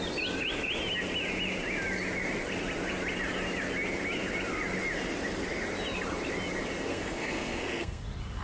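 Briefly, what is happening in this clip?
A busy chorus of small birds chirping and twittering, many quick notes sweeping up and down, over a steady low hum.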